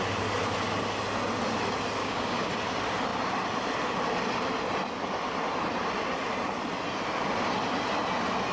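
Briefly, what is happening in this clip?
Express train coaches rushing past at speed, their wheels clattering over the rails.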